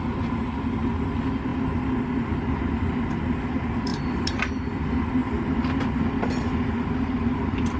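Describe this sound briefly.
Hand hammer striking hot steel on an anvil, each blow ringing briefly.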